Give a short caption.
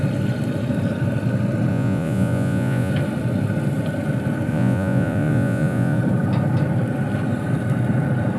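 A steady machine hum, even and unchanging, with a few faint clicks as oyster shells are set down on a pellet grill's metal grate.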